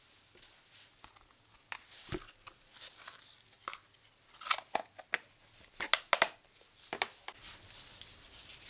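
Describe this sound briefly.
Handling noise: hard plastic kit cases clicking and knocking as they are picked up and held together.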